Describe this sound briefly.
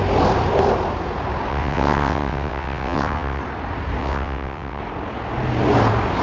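Road traffic: cars passing by one after another, each swelling and fading.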